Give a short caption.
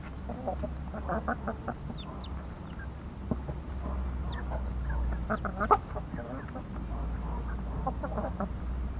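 Chickens clucking while feeding: short, scattered clucks and calls.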